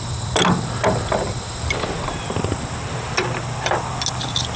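Scattered metal clicks and clinks of an adjustable wrench on the bolts of a 1955 Oliver square baler's knotter: a couple of single clicks in the first second, two more past the middle, and a quick run of clicks near the end.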